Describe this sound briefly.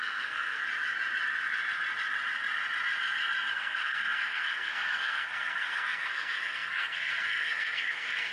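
HO-scale Korea Brass U25C model locomotive's factory-fitted TCS WOWsound decoder playing a GE diesel engine sound through its small onboard speaker, running steadily and thin-sounding with almost no deep rumble.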